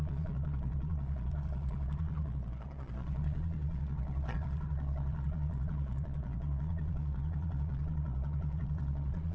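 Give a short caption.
Sportfishing boat's engine running steadily: a low, even drone.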